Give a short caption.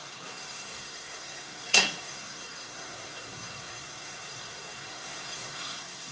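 Pieces of beef sizzling as they are browned in hot oil in an aluminium pot, stirred at times with a silicone spatula.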